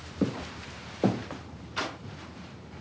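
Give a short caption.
Footsteps of two men walking into a room.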